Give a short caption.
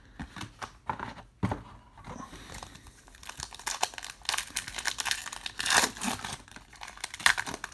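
Light taps and clicks of trading cards being handled and set down.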